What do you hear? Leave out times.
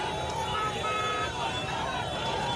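A large crowd of people shouting and calling over one another, with a vehicle horn sounding in several short toots.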